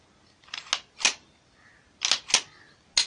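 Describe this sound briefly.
Semi-automatic pistol being worked by hand during a function check: a string of sharp metallic clicks from its slide and action, some coming in quick pairs.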